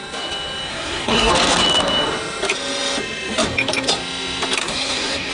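Machine sounds as tungsten carbide buttons are pressed into the holes of a drill-bit head: a hiss about a second in, then a run of irregular sharp metallic clicks and knocks over a low steady hum.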